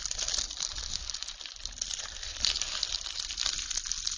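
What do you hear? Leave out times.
Crunchy bingsu slime being squeezed and pressed: its foam beads crackle and pop densely, in stretches broken by a few short pauses.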